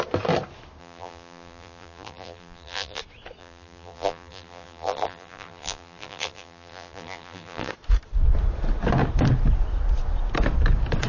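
Small clicks, taps and knocks of wiring and a solar charge controller being handled and connected to the terminals of two 6-volt batteries wired in series. About eight seconds in, the sound gets louder, with rustling, a low rumble and more frequent knocks.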